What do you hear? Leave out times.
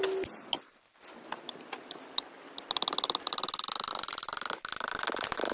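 Thick acrylic paint squelching and crackling under a mixing spatula as it is mashed and spread, in a rapid run of sticky clicks.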